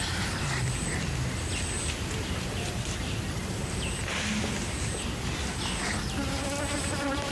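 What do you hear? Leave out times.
Insects chirping.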